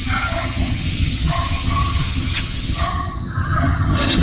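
Soft rustling and handling noise from leafy greens being picked by hand, over a steady hiss that drops away about three seconds in.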